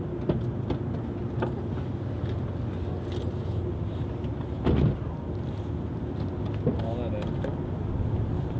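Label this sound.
traffic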